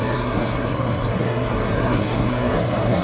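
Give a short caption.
Steady wash of ocean surf under a low steady hum.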